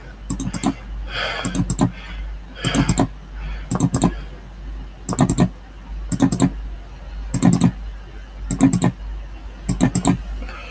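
Computer mouse clicks in quick groups of two to four, repeating about once a second: each group picks a line and sets the side for another offset.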